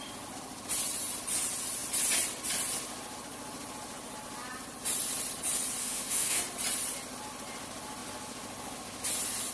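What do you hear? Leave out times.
Disposable dog diaper pad making machine running in a steady repeating cycle.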